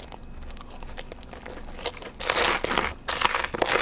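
Close-miked eating of Pizza Hut pan pizza crust and a breadstick: small crackly chewing clicks, then two loud crisp crunches, about two and a half and three and a half seconds in.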